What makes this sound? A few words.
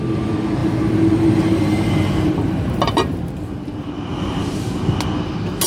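egg cracking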